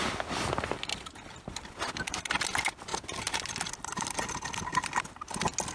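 Bolts, a screwdriver and the aluminium alternator cover clicking and clinking as a new stator coil is seated and bolted into the cover. There is a steady scatter of small knocks, with two short metallic rings in the second half.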